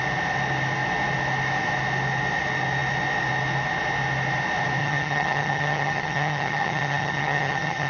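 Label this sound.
jet engine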